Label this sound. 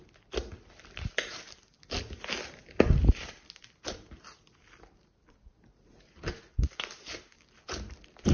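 slime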